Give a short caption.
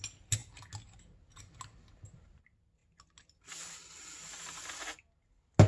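An aerosol cleaner sprayed in several short hissing bursts through its straw onto snowmobile exhaust power valve parts to clear off gunk. A few sharp metal clinks come between the bursts as the parts knock together or are set down.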